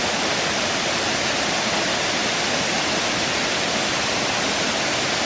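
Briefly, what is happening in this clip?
Steady, unbroken rushing of the Kravica waterfall on the Trebižat river, many streams of water pouring over tufa cascades into the pool below.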